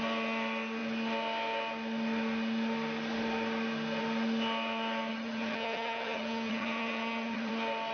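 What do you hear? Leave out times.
CNC milling machine cutting an aluminium block: the spindle and axis drives run with a steady hum over cutting hiss.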